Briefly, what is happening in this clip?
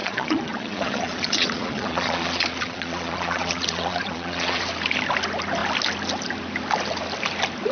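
Kayak paddle strokes, with irregular splashes and water dripping off the blades.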